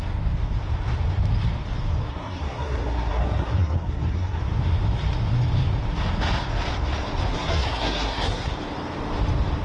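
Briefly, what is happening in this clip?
Low, uneven rumble of a diesel aircraft tow tractor hauling an airliner, mixed with wind buffeting the microphone and a faint steady hum.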